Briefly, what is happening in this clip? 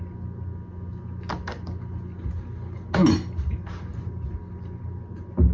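Light clicks and knocks of metal spoons and hands against a kitchen counter, over a steady electrical hum.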